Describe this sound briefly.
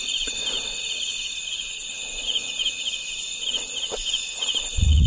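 Steady night chorus of insects, crickets chirping in fast, even pulses.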